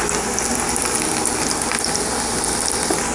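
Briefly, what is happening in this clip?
Oil sizzling in a frying pan as stuffed murtabak parcels are laid in to shallow-fry.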